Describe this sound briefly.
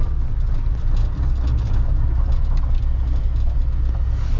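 Pickup truck driving, heard from inside the cab: a steady low engine and road drone.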